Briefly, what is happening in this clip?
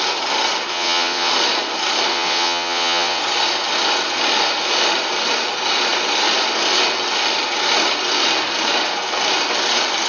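Tool work on wood.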